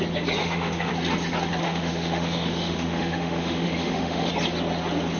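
A pack of dogs milling and playing on a tiled floor, with many light clicks and scuffles throughout, over a steady low hum and small birds chirping.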